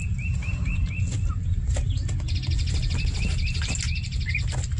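Week-old ducklings and goslings peeping: a run of short, evenly repeated peeps, about three a second, with a faster, higher twitter for a couple of seconds in the middle, over a low steady hum.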